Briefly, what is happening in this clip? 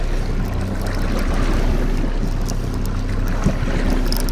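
Mercury outboard motor running steadily at trolling speed, with wind and choppy water against the boat's hull.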